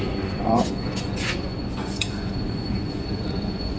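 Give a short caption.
Steady low background hum with a faint, thin high-pitched whine, broken by a few light clicks and brief rustling handling noises.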